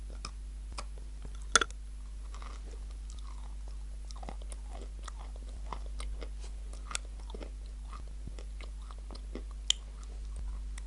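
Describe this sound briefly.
Close-miked biting and crunching into dry pressed edible clay pieces, with chewing between bites. The sharp crunches are scattered through.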